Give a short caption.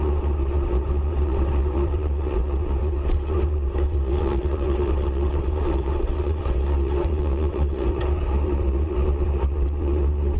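Wind rushing over a handlebar-mounted action camera's microphone as a bicycle descends a paved road at speed: a heavy, steady rumble with a constant hum from the rolling tyres on asphalt.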